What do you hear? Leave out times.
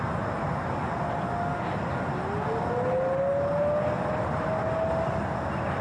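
Distant Federal Signal 2001 rotating outdoor warning sirens sounding the Attack signal, faint over steady background noise.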